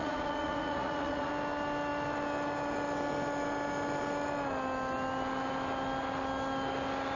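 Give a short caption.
Onboard recording of a TekSumo FPV plane's NTM 28-26 brushless motor spinning an 8x6 propeller in flight.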